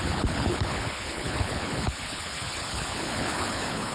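Floodwater rushing across a street: a steady wash of running water, with a few sharp ticks about half a second, one second and two seconds in.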